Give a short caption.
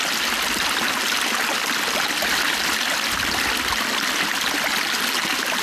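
River running steadily.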